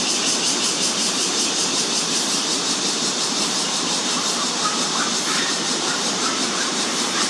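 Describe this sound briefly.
Steady outdoor ambience: a high, fast-pulsing insect drone over a low, even wash of distant traffic.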